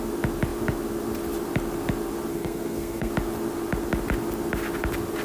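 Stylus tip tapping and clicking irregularly on an iPad's glass screen during handwriting: many short, faint clicks, denser toward the end, over a faint steady hum.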